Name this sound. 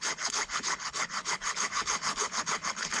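saw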